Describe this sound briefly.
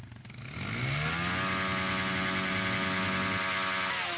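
Small youth quad (ATV) engine running close by.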